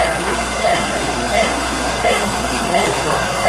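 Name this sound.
patient monitor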